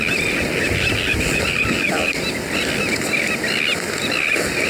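King penguins calling in a colony: a faint chorus of many short, overlapping honking calls, repeating all the way through.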